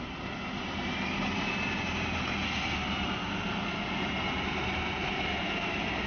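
Tatra 148 fire truck's air-cooled V8 diesel engine running under load as the truck drives over rough ground. It gets louder about a second in and holds there, with a high whine above the engine note.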